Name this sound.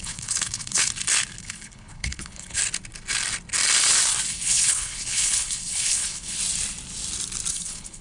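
dried roses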